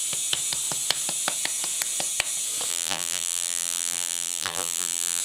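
A spice container tapped to shake out ground cinnamon: a run of light sharp clicks, about four or five a second, with a couple more near the end, over a steady hiss.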